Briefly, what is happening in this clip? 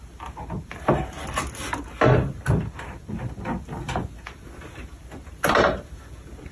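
Wooden knocks and clunks from the panels and fallboard of a 1927 Steinway player piano being opened and handled.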